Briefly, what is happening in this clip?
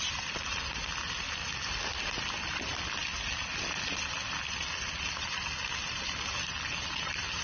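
Food frying in hot oil in a pan: a steady sizzle with scattered crackles and pops.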